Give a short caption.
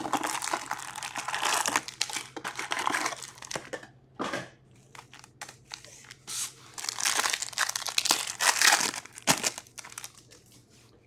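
Upper Deck Ice hockey card box and its foil packs being torn open and crinkled by hand.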